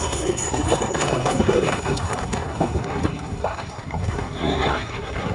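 Horse hooves clip-clopping on dirt ground, with a horse neighing, over a crowd's chatter.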